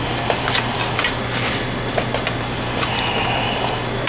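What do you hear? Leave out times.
Small scattered clicks and taps of metal tweezers and fingers working a wire connector loose from an LCD monitor's power supply board.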